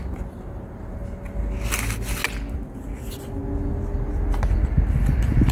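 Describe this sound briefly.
Sharp clicks and rustling as the plastic recoil starter housing of a Lider 4114 chainsaw is handled with its new starter rope.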